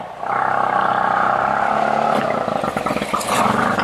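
Auto-rickshaw (three-wheeler) engine running as it pulls up, a steady drone that breaks into an uneven putter over the last couple of seconds as it slows to a stop.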